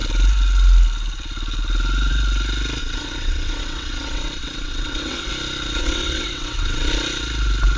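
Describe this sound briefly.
KTM 450 EXC enduro motorcycle's single-cylinder four-stroke engine running under load, its revs rising and falling with the throttle, with the bike clattering over the rutted trail and wind buffeting the microphone.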